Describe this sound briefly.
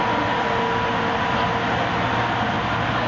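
Cabin of a JR East E217-series electric motor car running at speed: a steady rumble of wheels on rail, with a faint steady whine from the traction motors and gears under the floor.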